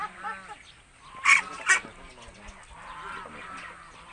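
Ducks calling with harsh, honking squawks while being held by the legs and wings, with two loud calls about one and a half seconds in and fainter calls from the flock behind.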